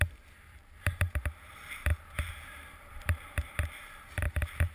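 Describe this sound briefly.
A snowboard sliding and carving over snow: a steady hiss that swells and fades with the turns, broken by frequent sharp knocks and low thumps over the bumpy ride.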